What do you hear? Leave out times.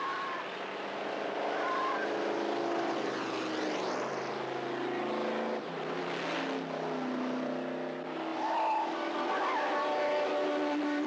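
Cars racing at high speed, engines revving hard, with tires squealing.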